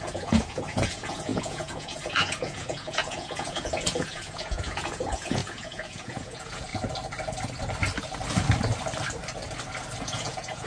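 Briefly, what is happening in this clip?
Water trickling and dripping, with scattered small clicks and knocks.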